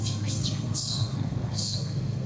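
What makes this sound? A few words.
animal call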